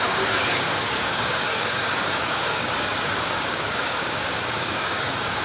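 Steady, even hiss of background noise with no distinct sounds standing out of it.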